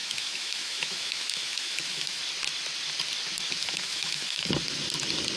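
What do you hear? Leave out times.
Rain falling, with raindrops ticking sharply on the camera.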